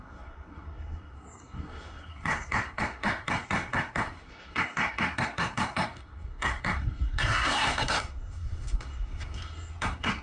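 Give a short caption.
Bricklayer's steel trowel working mortar on a course of bricks.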